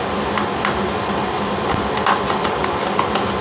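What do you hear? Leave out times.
Irregular small clicks and taps of a screwdriver turning and seating on the screws of a laptop's plastic underside, with a few sharper clicks now and then.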